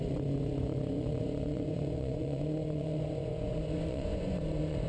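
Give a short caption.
Suzuki motorcycle engine roar heard from the rider's position, with wind rushing over the microphone.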